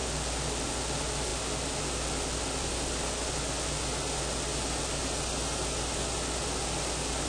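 Steady hiss with a low electrical hum underneath: the background noise of a recording microphone, with no other sound.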